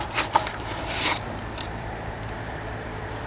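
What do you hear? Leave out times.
Dry brambles and leaf litter rustling and crackling as they are handled and trodden.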